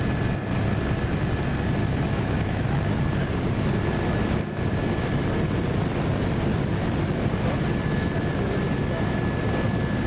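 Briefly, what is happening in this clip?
Helicopter engine and rotor noise heard from inside the cabin, running steadily in level flight, with a thin steady high whine over it.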